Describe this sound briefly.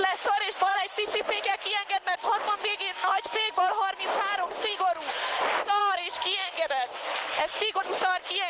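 Mostly speech: a co-driver calling rally pace notes in quick succession, with the car's engine and road noise beneath.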